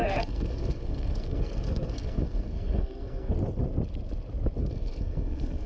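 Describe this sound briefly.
Mountain bike descending a dirt trail: heavy wind buffeting on the on-board camera's microphone and tyre rumble over the dirt, with a few short pitched calls over it.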